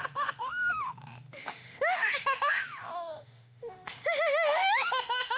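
A toddler laughing in high-pitched peals, in three bouts with a short pause in the middle.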